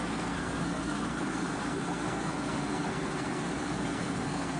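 Engine of a homemade tracked rice combine harvester running steadily at constant speed while the machine creeps forward onto a boat's deck.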